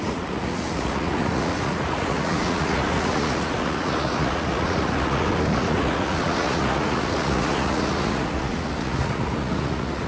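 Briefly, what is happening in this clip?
Sea surf washing in with wind buffeting the microphone.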